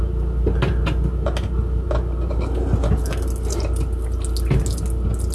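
Screwdriver tip prodding the pin of a plastic horizontal chicken-waterer nipple to free it of ice, giving a few scattered light clicks as water drips from the nipple. A faint steady hum sits underneath.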